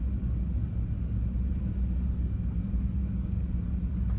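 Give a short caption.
Cabin noise inside an Airbus A380 climbing after takeoff: the steady deep rumble of the engines at climb power and the airflow over the fuselage, with a faint thin high tone.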